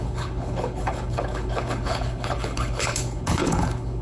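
Scissors snipping through the plastic of a vacuum-sealed bacon package, a run of small quick clicks and crackles. Near the end come a few louder plastic crinkles and knocks as the package is handled and the scissors are set down.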